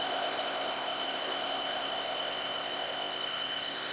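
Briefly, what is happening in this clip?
Kobalt 24V cordless drill running in low gear under load, driving a long auger bit into a log.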